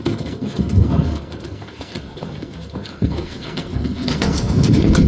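Domestic pigeons cooing, low and repeated, with a few scattered clicks, and a short rising call just before the end.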